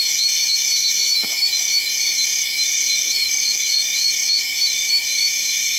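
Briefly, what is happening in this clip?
Night chorus of calling insects and frogs in tropical forest: several steady high-pitched trills layered over one another, one of them pulsing rapidly, going on without a break.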